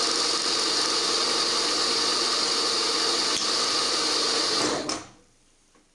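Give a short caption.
Milling machine spindle starting up and running steadily with a boring head turning.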